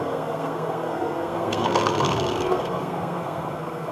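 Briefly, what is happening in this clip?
Cabin sound of a Honda Accord Type-S Wagon driving on a wet track: the engine runs steadily under road and tyre noise.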